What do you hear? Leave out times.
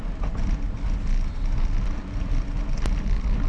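Mountain bike rolling along a forest trail, recorded on the bike: a loud, constant low rumble of tyres and air on the microphone, with a few sharp rattles and clicks from the bike.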